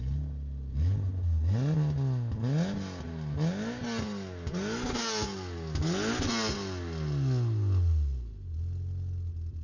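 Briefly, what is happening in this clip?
Peugeot 106 Rallye's 1.6-litre eight-valve four-cylinder engine revved repeatedly through a Sebring rear silencer with twin tailpipes.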